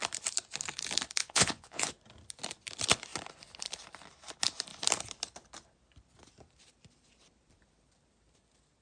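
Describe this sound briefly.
A 2021-22 O-Pee-Chee hockey card pack's crimped wrapper being torn open and crinkled by hand.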